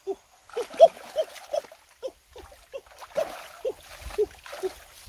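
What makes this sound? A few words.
puppy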